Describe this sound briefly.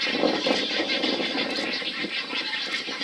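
Nesting colony of egrets and anhingas: a dense, continuous din of rattling, clicking calls from many birds.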